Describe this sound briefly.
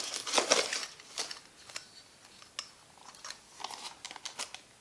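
Plastic packaging crinkling and clicking as it is handled.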